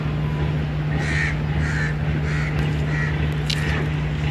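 A crow cawing, a series of about five harsh caws spaced roughly half a second apart, starting about half a second in, over a steady low machine hum.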